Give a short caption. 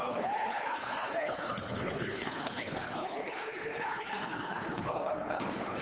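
Live basketball game sound in a gymnasium: a basketball dribbled on the hardwood floor, with players calling out indistinctly and a couple of short high squeaks, all echoing in the large hall.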